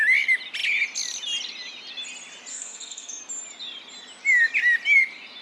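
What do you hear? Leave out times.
Songbirds singing.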